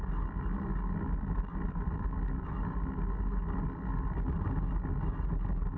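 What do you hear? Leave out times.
Wind rushing over the camera microphone and the fat-bike tyres rolling on a gravel track, with a few sharp clicks and rattles from the bike.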